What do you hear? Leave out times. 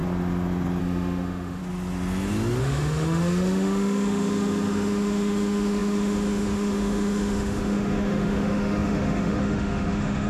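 Ultralight trike's engine and pusher propeller running steadily at low throttle.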